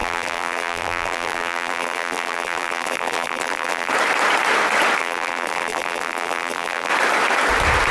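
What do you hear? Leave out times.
A large audience applauding steadily.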